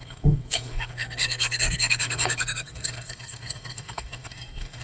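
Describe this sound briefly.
A graphite pencil's lead rubbed sideways over notebook paper, shading in short scratchy strokes that come in several spells, under a steady low hum.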